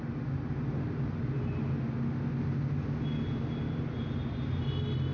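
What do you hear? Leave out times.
Cauliflower, potato and soya chunks frying in a kadai, stirred and tossed with a metal spatula, over the steady rumble of a gas burner.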